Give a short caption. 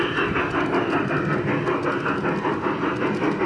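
G-scale garden railway train running, with a steady rhythmic clicking and clacking along the track.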